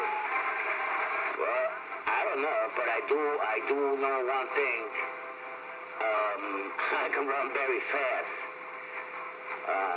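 Voices coming through a two-way radio over a steady static hiss, the speech thin and band-limited like a radio transmission. A steady whistle stops just after the start; speech comes through about one and a half seconds in and again from about six seconds in.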